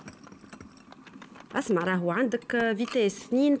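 Electric hand mixer beating cake batter faintly in a glass bowl, its beaters giving small clicks. A woman starts speaking about halfway through and is the loudest sound.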